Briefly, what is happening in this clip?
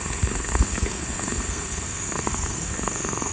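Calico cat purring steadily and contentedly while being stroked.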